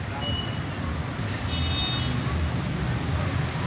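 Road traffic at a busy junction: cars and motorcycles running steadily. A short, high horn beep sounds about two seconds in.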